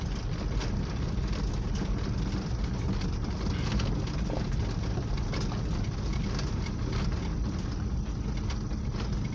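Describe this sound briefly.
Car driving over a rough gravel dirt track, heard from inside the cabin.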